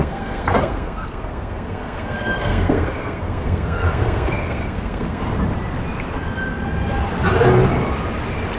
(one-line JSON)
{"title": "Lisbon, Portugal - waves with metallic harbour", "date": "2017-03-06 22:04:00", "description": "Waves crashing against the shore with a mettalic harbour creeaking in the background. Tejo river, Lisbon. Recorded with the onboard XY mic of a Zoom H6.", "latitude": "38.71", "longitude": "-9.14", "altitude": "1", "timezone": "Europe/Lisbon"}